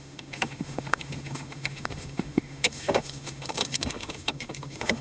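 Screwdriver driving the mounting screws into a car stereo's metal side bracket: irregular small metallic clicks and scrapes over a steady low hum.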